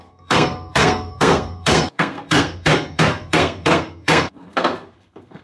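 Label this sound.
grinder and hammer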